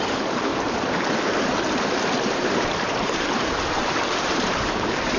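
Fast, swollen river current rushing past close by, a steady, even rush of water.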